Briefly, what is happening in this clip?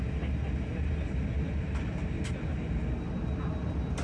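Steady low rumble of an Airbus A321's engines and cabin air, heard from inside the cabin as the aircraft taxis.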